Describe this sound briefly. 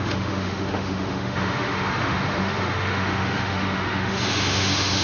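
Thin-sliced steak sizzling on a very hot skillet, a steady hiss over a low hum.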